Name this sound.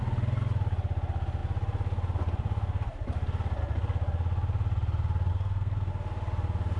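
motorcycle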